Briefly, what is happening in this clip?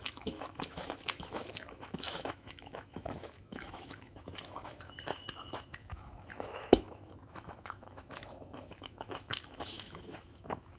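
A person eating by hand: chewing and mouth sounds, with soft scraping of fingers mixing rice on a metal plate. A few sharp clicks stand out.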